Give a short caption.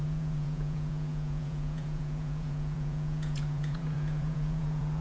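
Loud steady electrical hum on the recording.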